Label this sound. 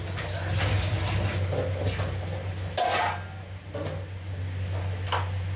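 knocks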